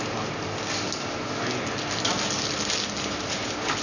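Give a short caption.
Convenience store background sound: a steady hum and hiss with a few light clicks and rustles scattered through it.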